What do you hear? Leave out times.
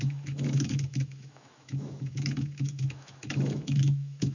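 Computer keyboard being typed on in quick bursts of keystrokes with short pauses between them, as code is entered.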